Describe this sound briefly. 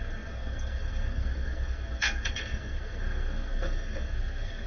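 Steady low rumble of a sportfishing boat at sea.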